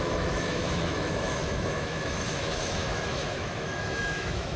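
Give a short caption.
Twin Pratt & Whitney PT6A turboprops of a Beech B200C Super King Air running as it taxis and turns around on the runway: a steady turbine whine over propeller noise.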